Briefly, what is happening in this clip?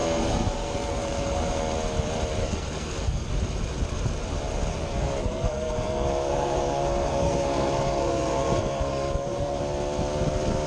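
Vintage moped's small two-stroke engine running while riding.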